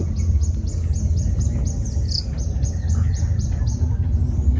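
A small bird chirping: a quick run of short, high chirps, about four a second, with one louder chirp a little past halfway. A low steady hum runs underneath.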